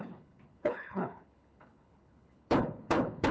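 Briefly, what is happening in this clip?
Hammer blows driving nails overhead.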